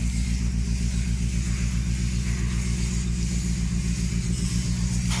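A ship's diesel engine running steadily, a deep hum with a regular throbbing pulse, heard on deck near the funnel. A brief knock near the end.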